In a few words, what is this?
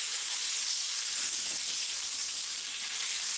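frying pan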